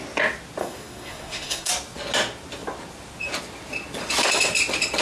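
Small brass knurled nuts and wooden jig parts being handled and fitted together: a few separate sharp clicks and knocks, then a quick run of metallic clinking near the end.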